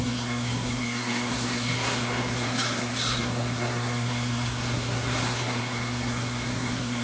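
Chamberlain B750C belt-drive DC garage door opener raising a sectional door: a steady motor hum with a faint high whine, and a few short clacks, the loudest near the end.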